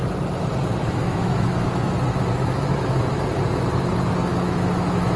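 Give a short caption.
The Cummins ISB diesel engine of a 2016 International 4300 service truck idling steadily, with a constant low tone running through it.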